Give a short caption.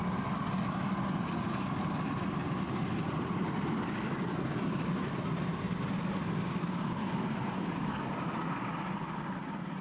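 DR class 41 steam locomotive 41 1144-9, a two-cylinder 2-8-2, working hard past with a passenger train: rapid exhaust beats over the running noise of the train on the rails.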